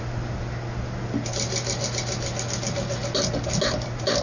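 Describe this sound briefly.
Industrial lockstitch sewing machine stitching a suit-jacket seam in short runs.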